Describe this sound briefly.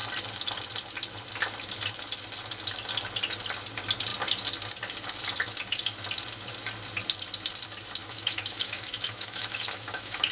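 Vegetable tempura, battered eggplant among the pieces, deep-frying in a pot of hot oil: a steady, dense crackling sizzle.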